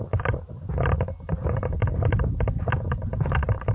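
Wind buffeting the camera's microphones: a constant low rumble broken by rapid, irregular crackling gusts.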